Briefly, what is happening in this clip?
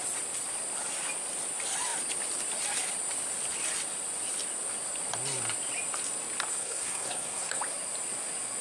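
Steady, high-pitched chorus of insects, unbroken throughout, with a few faint ticks and small sounds scattered over it.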